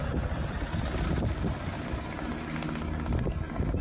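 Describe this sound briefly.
Coastguard search-and-rescue helicopter flying low overhead: a steady rotor and turbine drone that fades away as it moves off.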